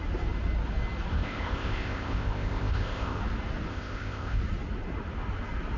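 City street ambience: a steady, deep rumble of passing road traffic.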